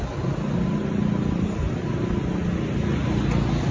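Street traffic noise: a steady hum of passing vehicle engines.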